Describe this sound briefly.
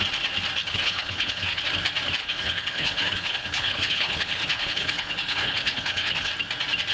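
Rockford lathe spinning a fly cutter through a steel face, with a steady high-pitched squeal over the machine's running.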